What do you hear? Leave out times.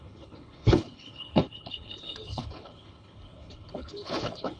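Cardboard parcels being handled: scattered knocks and scrapes of cardboard.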